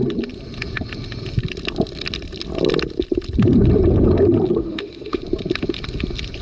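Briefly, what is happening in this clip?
Scuba diver's exhaled breath bubbling out of the regulator underwater.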